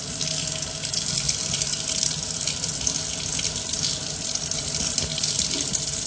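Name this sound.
water tap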